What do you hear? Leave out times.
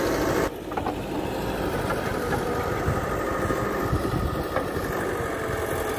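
Backhoe loader's diesel engine running as the rear bucket digs into rocky ground, with scattered knocks from stones and the bucket.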